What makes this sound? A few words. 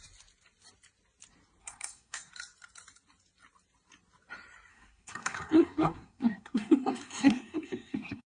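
laughter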